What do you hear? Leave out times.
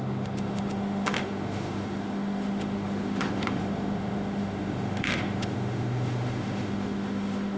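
Gemsy industrial sewing machine's motor humming steadily while idle, not stitching. A few sharp clicks and taps come from handling the work at the machine.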